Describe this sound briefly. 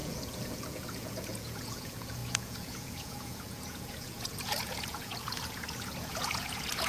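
Water splashing and sloshing around a person wading in a shallow river and hauling in a wet cast net.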